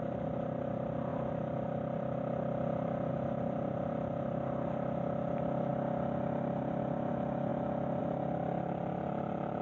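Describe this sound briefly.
Honda Rebel 500's 471 cc parallel-twin engine running steadily at road speed.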